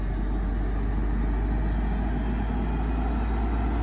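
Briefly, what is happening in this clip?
Engine of a Sinotruk Howo T7 CNG tractor unit running as the truck drives around, its deep rumble swelling and easing with the throttle.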